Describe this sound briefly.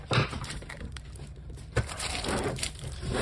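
A flat screwdriver prising and knocking at the glued plastic lid of a LiFePO4 battery case, giving many sharp knocks and plastic cracks as the lid is levered free.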